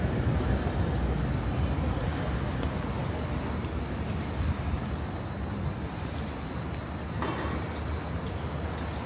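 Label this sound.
traffic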